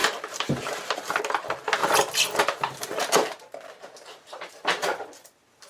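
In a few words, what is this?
plastic packaging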